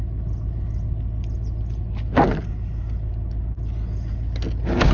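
Steady low rumble of a running car, with a brief louder sound about two and a half seconds in and another near the end.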